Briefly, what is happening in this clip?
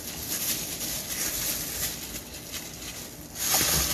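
Gloved hands handling marinated chicken and spiced potato slices in a glass bowl: soft wet squishing and the crinkle of thin plastic gloves.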